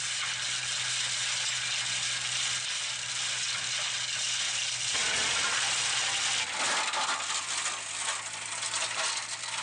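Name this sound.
flail mulcher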